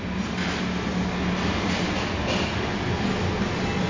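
A steady low machine hum at one constant pitch, with an even rushing noise over it.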